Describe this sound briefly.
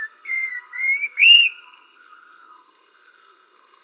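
Birdsong.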